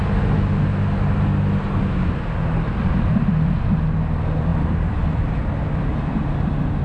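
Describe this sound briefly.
Yamaha SMax 155cc single-cylinder scooter engine running at road speed under wind and road noise.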